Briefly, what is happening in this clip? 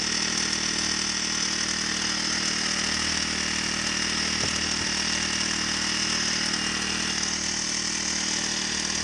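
Honda GX35 single-cylinder four-stroke engine driving a motor kayak, running steadily.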